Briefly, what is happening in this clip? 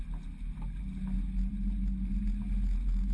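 Wind buffeting the microphone with a steady low rumble, over water rushing along the hull of a sailboat heeling under sail.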